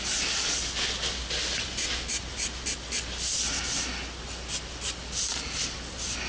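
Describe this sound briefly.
Pencil sketching on paper: faint, short scratching strokes in quick, irregular runs.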